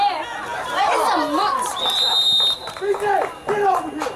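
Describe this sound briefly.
Overlapping, unintelligible children's chatter and calls at a youth football game.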